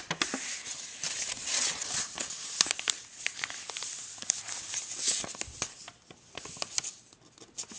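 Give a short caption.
A sheet of origami paper being handled and folded by hand: rustling and crinkling with small sharp creasing clicks, in bursts separated by short pauses.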